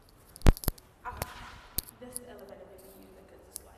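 A few sharp knocks and clicks, the loudest a pair a little under a second in, followed by a faint voice.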